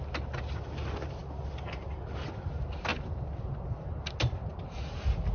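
Wind buffeting the microphone with a steady low rumble, over a few sharp clicks and knocks from the arms of a Rhino-Rack Batwing awning being folded in, the loudest about four seconds in.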